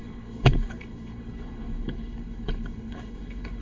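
Small clicks and taps from desoldering work on a TV power-supply circuit board, as the soldering iron and copper solder wick are handled against it: one sharper knock just under a second in, then a few faint ticks, over a low steady hum.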